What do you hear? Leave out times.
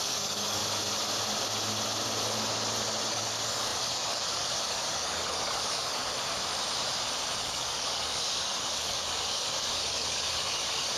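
Steady high-pitched chirring of summer insects.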